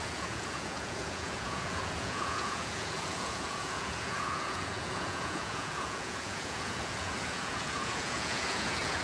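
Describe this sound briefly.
Small waves washing onto a pebble beach.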